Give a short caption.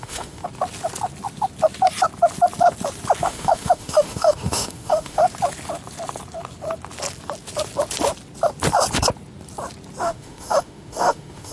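Rabbit noises.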